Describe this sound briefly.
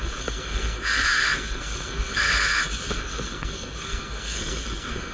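Puffing Billy steam locomotive 14A running, heard from its cab.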